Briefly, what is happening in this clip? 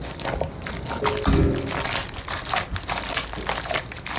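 A plastic spatula stirs pesto into trofie pasta in an aluminium frying pan: wet, sticky scraping and clicking.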